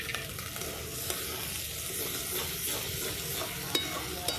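Green peas and spice paste frying in a metal kadai, stirred with a long-handled metal spatula: a steady sizzle with a few light scrapes and clicks of the spatula against the pan.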